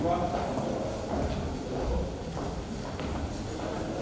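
Several people walking across a wooden stage floor, their shoes knocking on the boards in irregular steps, with faint murmured voices.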